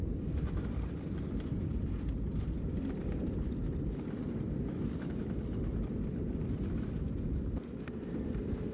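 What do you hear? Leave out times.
Cabin noise inside an Airbus A320 on its landing roll.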